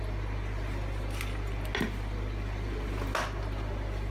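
A cleaver and horseshoe crab shell knocking on a wooden chopping block: a faint tap, then two sharp knocks about a second and a half apart, the second the loudest, over a steady low hum.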